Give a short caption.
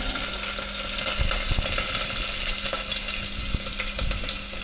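Curry leaves and spices sizzling and crackling in hot oil in a stainless steel pressure cooker.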